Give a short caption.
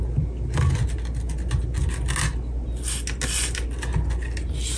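Trigger spray bottle misting potting soil in quick runs of short hisses.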